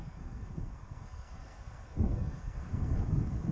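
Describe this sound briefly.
Wind buffeting the camera's microphone in uneven gusts.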